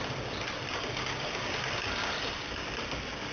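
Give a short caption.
Model electric train running into the station on the layout: a steady small-motor hum and wheel rumble.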